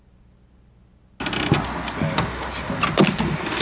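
Dead silence, then about a second and a half in the sound cuts in suddenly: a podium microphone going live, with rustling and a few knocks of handling noise.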